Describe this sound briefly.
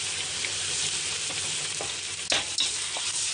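Bok choy and pork sizzling in a hot wok while being stir-fried.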